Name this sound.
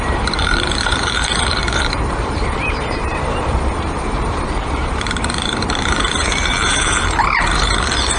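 fishing reel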